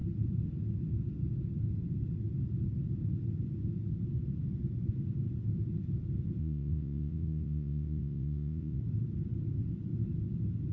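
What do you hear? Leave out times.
Jet airliner cabin noise in flight on the approach to landing: a steady low rumble of engines and airflow heard from inside the cabin, with a faint steady whine above it.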